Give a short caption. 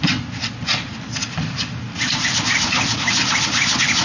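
Rustling and rubbing from something being handled.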